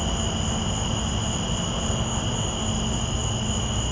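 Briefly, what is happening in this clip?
Night chorus of crickets: a steady high trill that never lets up, over a low background hiss.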